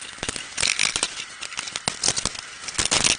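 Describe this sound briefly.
Scattered sharp metal clicks and clinks of a valve spring compressor and valve parts being worked on a Slant Six cylinder head as a valve is taken out.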